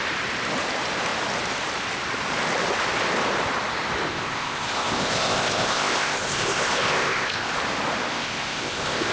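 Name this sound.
waves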